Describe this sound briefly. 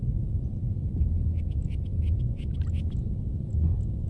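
Low rumble of wind buffeting the microphone outdoors.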